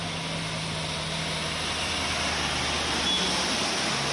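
Tata bus engine running as the bus drives through floodwater, a steady low hum with a hiss of churned water that grows louder as it passes close. A brief high chirp sounds about three seconds in.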